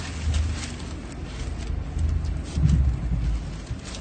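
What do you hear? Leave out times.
Hands working at a water pump's terminal box and electrical cable.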